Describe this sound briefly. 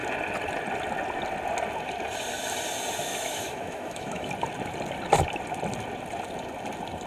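Steady underwater water noise from a scuba dive.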